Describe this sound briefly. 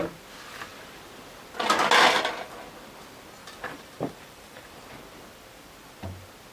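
Kitchenware being handled.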